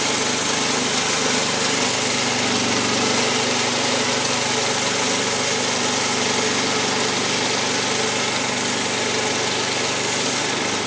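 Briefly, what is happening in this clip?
Woodland Mills HM122 portable bandsaw mill cutting a log: its gas engine runs steadily under load while the band blade hisses through the wood.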